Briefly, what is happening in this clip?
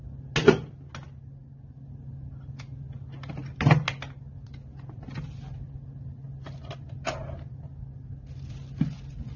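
Plastic lids, steamer tray and glass containers of a Bear electric heating lunch box being handled, fitted and set down: scattered clicks and knocks.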